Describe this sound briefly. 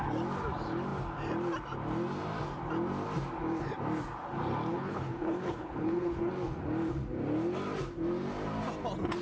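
Chevrolet Camaro SS's 6.2-litre V8 heard from inside the cabin, driven hard.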